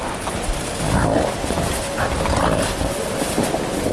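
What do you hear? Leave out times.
Two gray wolves play-wrestling.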